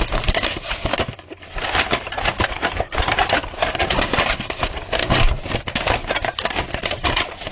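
Typing on a computer keyboard: fast, irregular key clicks in spurts with short pauses.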